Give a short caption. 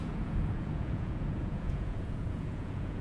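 Steady low rumble of wind buffeting the action camera's microphone, with a few faint clicks scattered through it.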